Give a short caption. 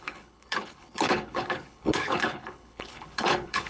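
Metal wire potato masher mashing boiled cauliflower in a saucepan, each stroke clanking and scraping against the pan.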